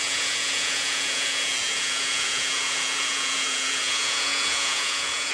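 Cordless drill running at a steady speed while fitting a metal hinge to a wooden board, then stopping abruptly near the end.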